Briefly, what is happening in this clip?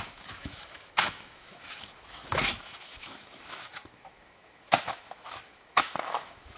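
A shovel digging into packed snow.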